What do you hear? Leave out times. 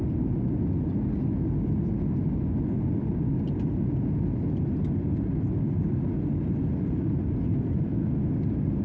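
Steady low roar of a Boeing 737-900ER in flight, heard inside the cabin at a window seat over the wing: engine and airflow noise, loud and unchanging.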